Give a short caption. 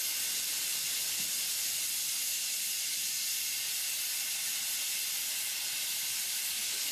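Steam hissing steadily from a narrow-gauge steam locomotive.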